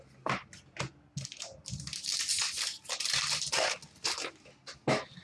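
Trading card pack wrapper crinkling and cards being handled, a run of sharp crackles and snaps that is densest in the middle.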